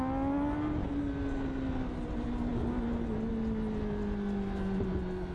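Kawasaki ZX-10R's inline-four engine through an SC Project long-can exhaust, accelerating under throttle: its note climbs for about a second, then eases slowly down.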